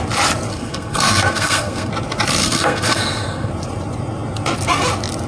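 A kitchen knife cuts through a head of cabbage down onto a cutting board. There are several separate cutting strokes, and the loudest come about a second and a half and about two and a half seconds in.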